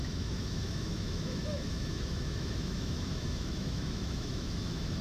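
Steady loud noise of a military transport aircraft's engines and rushing air, heard inside the cargo hold while paratroopers exit through the open jump doors.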